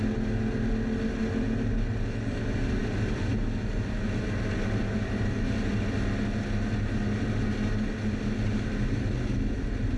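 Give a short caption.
Scion FR-S's flat-four engine under hard track driving, heard from inside the cabin over a steady low rumble of road noise. Its pitch rises and falls a few times as it accelerates and eases off for corners.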